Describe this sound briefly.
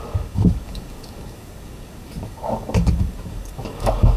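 Handling noise of a soldering iron handpiece and its cable being moved and set into its wire holder stand, with a few soft knocks and clicks.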